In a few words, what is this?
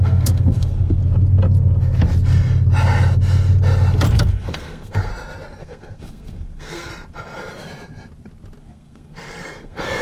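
breathing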